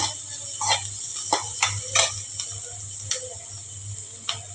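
Perforated steel ladle scraping and tapping against a metal kadhai in about seven irregular strokes while chopped onion, capsicum and green chilli are stirred, over a faint steady sizzle of the vegetables half-frying in butter and oil.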